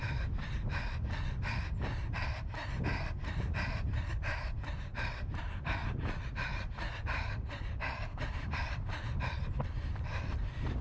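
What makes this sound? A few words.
breathing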